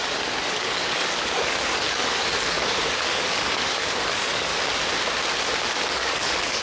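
Heavy rain falling steadily, a dense even hiss of drops with a few sharper individual drips.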